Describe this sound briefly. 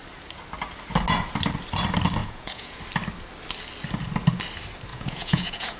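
Mixed berries and their juice tipped from a glass bowl into a stainless steel mesh sieve over a saucepan.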